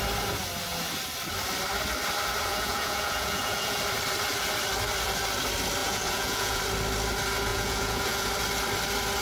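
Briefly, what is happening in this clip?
Heavy earthmoving machine's diesel engine running steadily.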